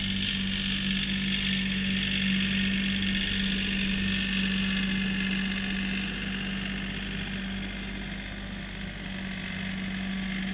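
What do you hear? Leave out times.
Kioti CK3510 compact tractor's diesel engine running steadily at a constant speed as it pushes snow, with a steady hum.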